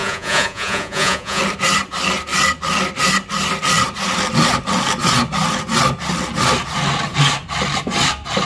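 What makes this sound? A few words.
hand saw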